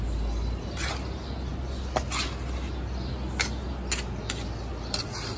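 A perforated metal skimmer ladle scraping through cooked rice and knocking now and then against the side of a large metal cooking pot, as the pulao is turned over. Scattered sharp knocks sit over a low, steady hum.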